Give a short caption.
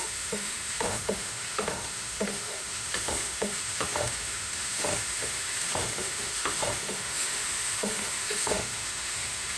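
Chopped onions and minced garlic sizzling in cooking oil in a frying pan, getting slightly louder.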